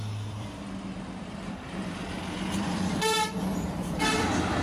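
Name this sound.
dump truck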